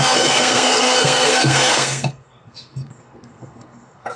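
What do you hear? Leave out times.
Panasonic electric hand mixer running at a steady speed, its beaters whisking melted butter into cake batter.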